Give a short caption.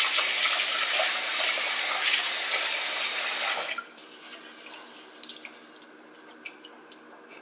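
Kitchen faucet running into a rice cooker's inner pot as uncooked rice is rinsed.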